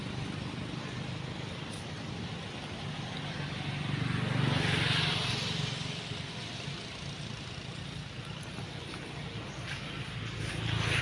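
Vehicles passing by, each swelling up and fading away over a couple of seconds, one about five seconds in and another near the end, over a steady low engine hum.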